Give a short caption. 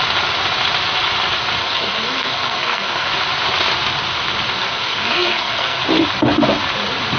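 Diced bottle gourd (upo) sizzling in a metal frying pan, a steady frying hiss.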